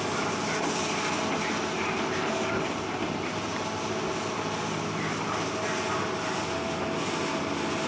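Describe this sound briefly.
Tracked excavator's diesel engine running steadily under load while it digs, with scattered clunks and rattles from the bucket working the rubbish.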